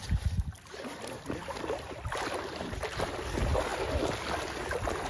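A hooked coho salmon thrashing and splashing at the surface of shallow water, with wind gusts buffeting the microphone.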